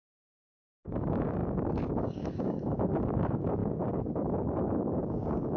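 Wind buffeting the camera's microphone on an exposed hilltop: a loud, uneven rumble that starts abruptly about a second in.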